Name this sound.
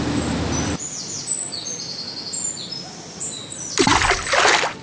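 splash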